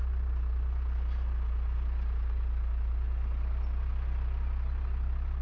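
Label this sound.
diesel pickup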